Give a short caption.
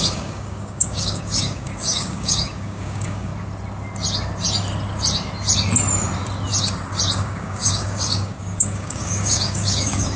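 Small songbirds chirping: many short, high calls in quick runs with brief pauses, over a faint steady low hum.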